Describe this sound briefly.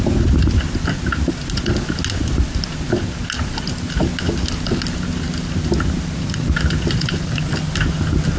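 Underwater sound picked up by an action camera in its housing: scattered sharp clicks and crackles over a faint low hum.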